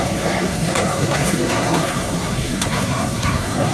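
Hot hibachi griddle sizzling steadily as it is wiped down, with a few sharp clicks about a second in and near three seconds.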